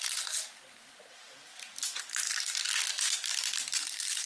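Plastic protective film on a diamond-painting canvas crinkling and crackling as it is peeled and folded back by hand, in two spells with a quiet pause of about a second between them.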